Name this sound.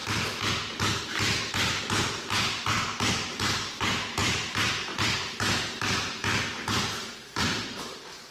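basketball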